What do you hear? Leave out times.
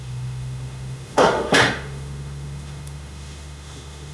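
Metal duck bill hair clips and hair being handled while a curl is pinned up.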